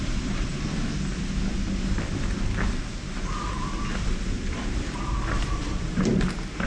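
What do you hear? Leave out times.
Outdoor ambience under a steady low rumble.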